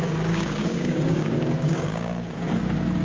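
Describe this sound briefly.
Off-road 4x4 engines working at low speed through mud, chiefly a Mercedes G-Wagen's, the revs rising and falling again and again as the driver feeds in throttle.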